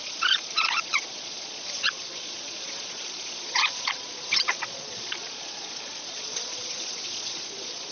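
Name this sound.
clicks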